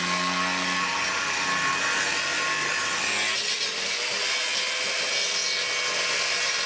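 Corded angle grinder cutting through a thick metal rock guard: a loud, steady grinding with the motor's whine throughout, its tone shifting about halfway through.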